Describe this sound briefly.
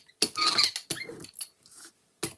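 A clear acrylic brayer rolled and pressed over a freshly glued paper card on a cutting mat, making rubbing sounds and a few short high squeaks, with light clicks and knocks as the tool is handled and set down.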